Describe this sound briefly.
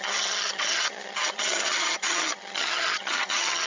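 Wood lathe spinning a pen blank between centres with a turning tool cutting it: the scraping, clattering sound of the tool on the wood over the motor's steady hum.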